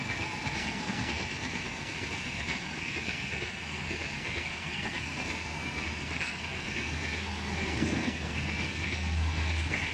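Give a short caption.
Jan Shatabdi Express passenger train running through a station at speed.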